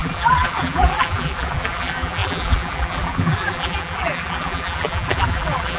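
A horse's hoofbeats on an arena's sand surface as it walks, with small birds chirping throughout and a single sharp click about four and a half seconds in.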